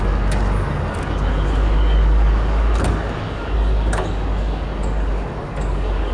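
Car bonnet being opened. There is a sharp clunk about three seconds in and a lighter click about a second later as the latch and its safety catch are freed, over a steady low rumble.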